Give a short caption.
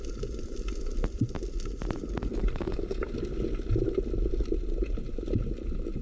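Underwater sound picked up by a submerged camera: a steady muffled rumble of moving water with scattered small clicks.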